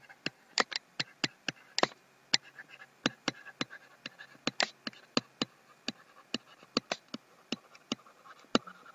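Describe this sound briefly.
Stylus tapping and scratching on a tablet's writing surface during handwriting: a quick, irregular run of sharp ticks, with a few short scratchy pen strokes between them.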